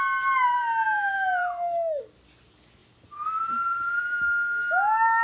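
Young boy making long, high-pitched howling sounds in play. The first howl slides down in pitch and stops about two seconds in, and another starts about a second later and holds steady, with two pitches sounding together at times.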